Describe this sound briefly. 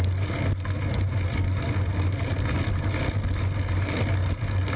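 Steady, loud low rumble of a bicycle rolling over wet pavement, picked up by a seat-post-mounted GoPro Hero 2: road vibration and wind buffeting the camera, with no breaks.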